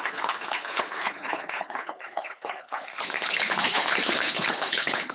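Audience applauding: many people clapping together, dense and continuous.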